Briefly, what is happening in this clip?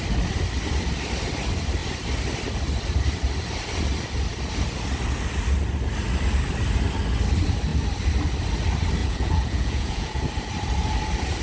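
Diesel Caltrain Gallery train heard from inside its leading cab car while running: a steady low rumble of wheels on rail.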